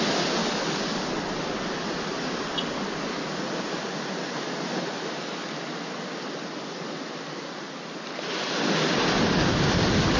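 Ocean surf: a steady rush of breaking waves that slowly eases off, then swells again about eight and a half seconds in.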